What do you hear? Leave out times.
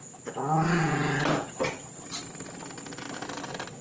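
Light taps and scuffs of a crow's feet walking over a rag rug on a tiled floor.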